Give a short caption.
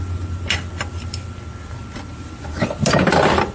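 Small metal governor parts being handled at a workbench vise.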